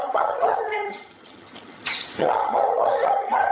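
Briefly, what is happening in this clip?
A dog barking several times in short groups.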